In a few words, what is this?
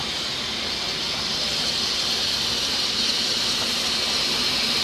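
steam locomotive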